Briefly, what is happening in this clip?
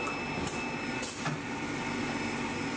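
Semi-automatic flat-bed screen printing machine running with a faint, steady hum.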